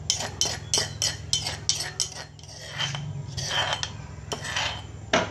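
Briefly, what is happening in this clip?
Metal ladle clinking and scraping against a bowl and the rim of an aluminium cooking pot.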